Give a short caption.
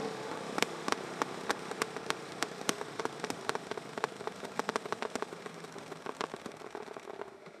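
Triumph Bonneville Scrambler 900's 900cc parallel-twin engine through aftermarket 'VW' pipes.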